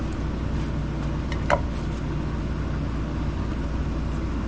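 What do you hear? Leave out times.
Steady low rumbling hum.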